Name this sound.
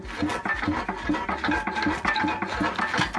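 stationary engine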